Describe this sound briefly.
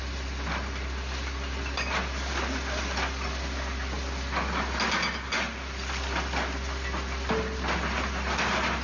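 Doosan 225LC crawler excavator's diesel engine running steadily while it demolishes masonry.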